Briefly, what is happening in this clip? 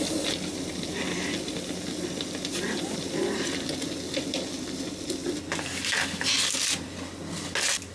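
A pot simmering on the stove with a soft, steady hiss.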